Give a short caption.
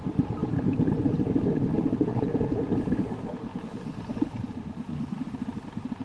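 Scuba diver breathing through a regulator underwater.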